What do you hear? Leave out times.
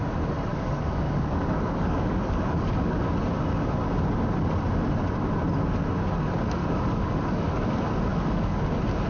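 Steady road and engine noise inside a moving car's cabin, with a faint steady whine.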